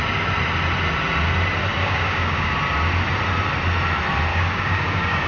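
Toyota Corolla AE86 engine running at steady revs on a dyno, with no revving up or down. Under it is a low throb that swells and fades unevenly about once a second.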